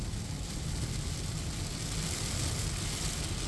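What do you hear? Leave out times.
Steady low rumble of road and engine noise inside a car driving on a wet highway.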